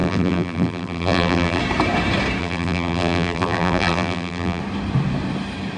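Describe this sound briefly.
Caterpillar high-reach demolition excavator running steadily while its jaws tear into a steel-trussed roof and brick wall, with crunches and knocks of breaking debris.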